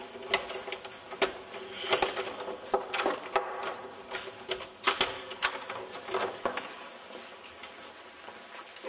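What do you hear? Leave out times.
A key being worked in a door lock: irregular metallic clicks, rattles and knocks as the door is unlocked.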